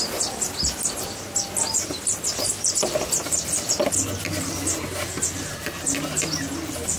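Short, high chirps from outdoor wildlife repeating a few times a second, with a few soft clicks as hands handle the line-wrapped wooden spool.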